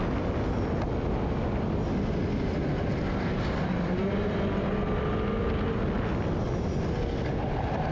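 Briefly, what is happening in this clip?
Snowmobile engine running at trail speed from the rider's seat. Its pitch slowly rises and falls with the throttle.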